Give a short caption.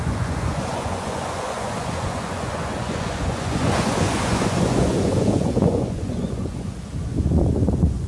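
Wind rushing and buffeting over the microphone at an open car window as the car moves.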